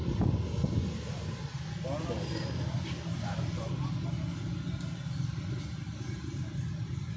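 Voices talking briefly at the start, then a steady low mechanical rumble with faint talk over it.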